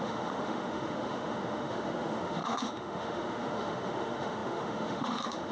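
Small LED bulbs clicking and clattering briefly in a plastic container, twice: about two seconds in and again near the end, over a steady background hiss.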